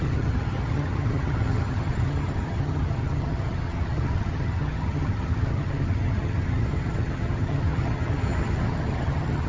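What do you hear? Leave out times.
Diesel freight locomotive hauling a grain train as it approaches: a low engine rumble that grows steadily louder.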